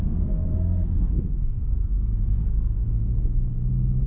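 Steady low rumble of a car's engine and tyres heard from inside the cabin while driving slowly down a street.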